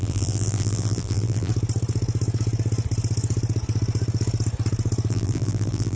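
UD-15 single-cylinder four-stroke carburetted engine of a homemade mini tractor built from an MTZ-05 walk-behind tractor, running steadily with an even, rapid chug of firing pulses. The sound cuts off suddenly near the end.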